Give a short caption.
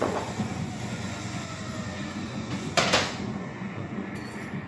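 Dishes clattering as a dishwasher is unloaded.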